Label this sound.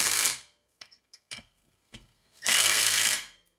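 power driver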